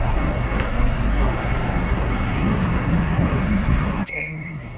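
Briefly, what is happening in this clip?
Street traffic.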